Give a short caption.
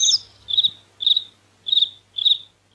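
Several wild birds calling: assorted chirps and whistled notes.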